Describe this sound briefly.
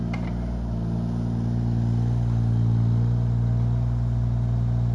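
Yanmar ViO17 mini excavator's three-cylinder diesel engine running steadily.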